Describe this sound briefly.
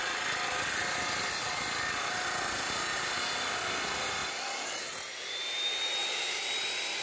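355 mm abrasive cut-off saw grinding through a large steel channel.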